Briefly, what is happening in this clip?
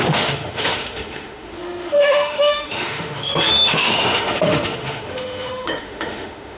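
Galvanised-steel TE Pari Lenta cattle crush clanging and rattling as its gates and levers are worked, with repeated sharp metal knocks.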